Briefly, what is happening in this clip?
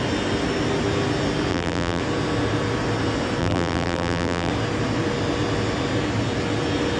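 Z 50000 electric train standing at an underground platform with its equipment humming steadily.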